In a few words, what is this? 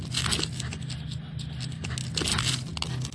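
dog with ball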